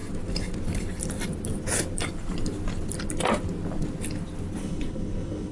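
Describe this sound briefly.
Close-miked mouth sounds of eating: chewing, with many short wet smacks and sucks as food is licked off the fingers.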